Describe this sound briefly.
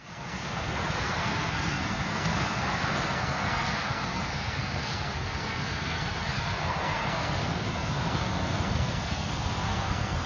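SAS Airbus A321 jet engines at takeoff power, a loud roar that fades as the airliner rolls away down the runway. After a sudden cut, the steadier, quieter jet noise of a Boeing 737-400 moving along the runway close by, with a high whine over it.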